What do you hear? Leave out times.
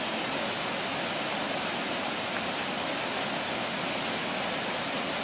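River water rushing over rapids and a small rocky fall: a steady, dense hiss of flowing water.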